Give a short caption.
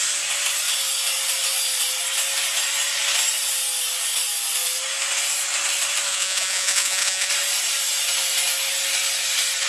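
Handheld electric angle grinder running with its abrasive disc grinding a steel knife blade: a steady motor whine that wavers slightly in pitch as the disc is pressed, over a harsh grinding noise.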